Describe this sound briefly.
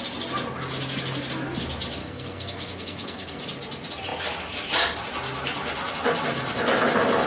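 Sandpaper rubbed by hand back and forth over the bare metal of an antique axe head, a continuous scratchy rasping with a couple of brief pauses.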